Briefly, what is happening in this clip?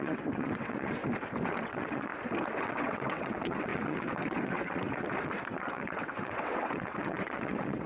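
Mountain bike rolling over a rocky trail: the tyres crunch on loose rock while the bike rattles, with many sharp clicks and knocks all through.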